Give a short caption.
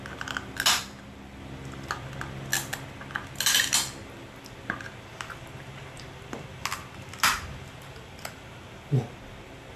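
Boiled lobster shell being cracked and snapped apart by hand over a plate.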